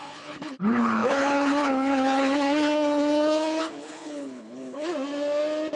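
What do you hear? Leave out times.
A racing vehicle's motor pulling away.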